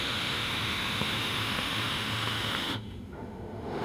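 Steady airy hiss of a long draw on a dual-18650 squonk box mod: air pulled through the atomiser while the fired coil vaporises e-liquid. It cuts off about three seconds in, and a faint, soft exhale of vapour follows near the end.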